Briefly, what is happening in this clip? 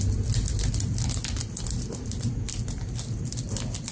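Thin plastic bag crinkling and rustling in the hands while citric acid crystals are worked out of it into a small plastic measuring spoon: a steady stream of small irregular crackles.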